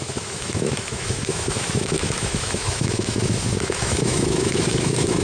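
Snow hissing and scraping under a rider sliding downhill, with wind rushing on the microphone, getting louder as speed builds.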